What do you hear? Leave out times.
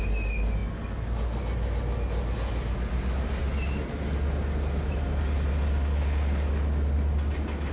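Freight train cars, covered hoppers and tank cars, rolling past close by: a steady low rumble of steel wheels on the rails, with a few short, high wheel squeals and some clacks at the rail joints.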